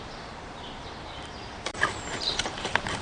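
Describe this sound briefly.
Light handling clicks and taps of a hex driver and small metal screws against an RC buggy's chassis while engine mount screws are fitted.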